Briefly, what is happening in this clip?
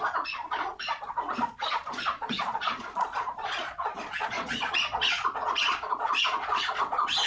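Caged chukar partridges calling without a break in a long run of rapid, chattering notes: the 'hıngırma' call of the keklik.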